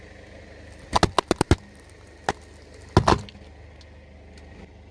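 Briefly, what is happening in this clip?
A car's tyres crush a run of brittle objects, including hard plastic and carrots, giving a string of sharp cracks, snaps and crunches. Some come singly and some in quick clusters.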